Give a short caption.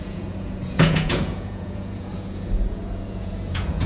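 Tecno passenger lift closing its doors with a thud.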